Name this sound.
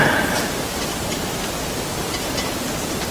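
handling noise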